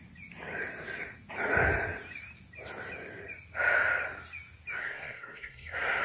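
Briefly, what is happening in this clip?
A person breathing heavily and close to the phone's microphone.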